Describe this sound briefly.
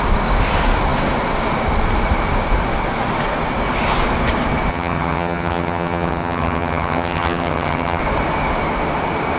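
Steady city street traffic noise.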